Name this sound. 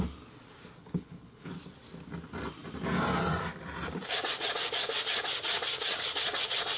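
leather rubbing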